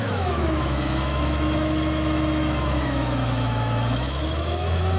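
Mobile truck crane's diesel engine running steadily at low revs, its pitch sagging slightly about half a second in and rising a little near the end.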